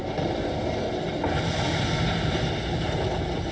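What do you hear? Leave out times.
Low, steady rumbling soundtrack of an outdoor video-mapping projection show played over loudspeakers.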